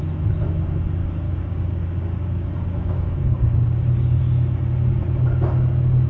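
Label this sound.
rumble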